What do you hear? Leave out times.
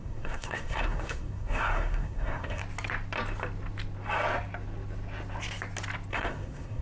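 Pages of a paper booklet being turned and pressed flat on a wooden table: an irregular run of short paper rustles and flicks over a low steady hum.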